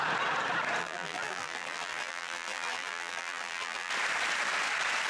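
Studio audience applauding steadily, a sustained applause break greeting a punchline.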